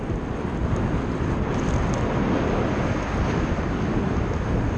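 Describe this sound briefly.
Steady wind rumble buffeting the microphone of a camera on a moving road bicycle at speed.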